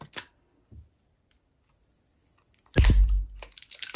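Hands handling a plastic eyeshadow palette case: a few light clicks, a loud sudden thump about three seconds in, then crinkling of plastic packaging near the end as she works at the case's edge.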